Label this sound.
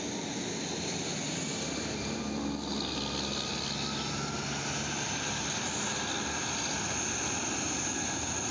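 jet airliner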